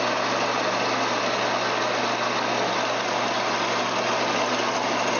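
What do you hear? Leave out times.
Horizontal metal-cutting bandsaw running and sawing through an aluminum cylinder head with an aluminum plate bolted to it.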